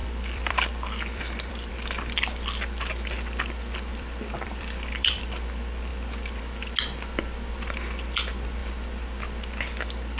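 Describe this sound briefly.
Close-miked chewing of a steak and cheese sub on a soft roll.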